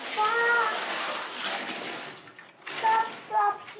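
A young child's wordless, high-pitched vocalizing: a drawn-out rise-and-fall call in the first second, then short squeaky sounds about three seconds in, with a hissy rustle between them.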